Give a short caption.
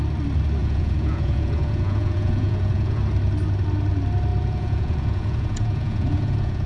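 Isuzu Erga city bus heard from inside while driving: the diesel engine and drivetrain rumble low and steady.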